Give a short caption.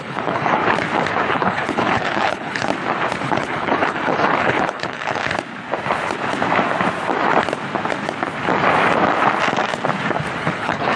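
Aerial firework shells bursting one after another in a dense, fast run of bangs and crackles.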